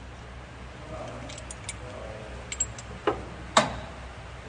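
Light metallic clicks and clinks, then two sharper knocks about half a second apart in the second half, over a low steady hum.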